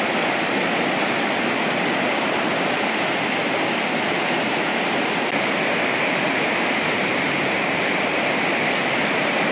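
Muddy river in flood after heavy rain, its fast water rushing with a loud, steady roar-like noise.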